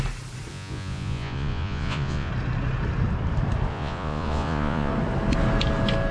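Wind rushing over the microphone on a moving motorcycle, with a low engine rumble underneath and a few light clicks.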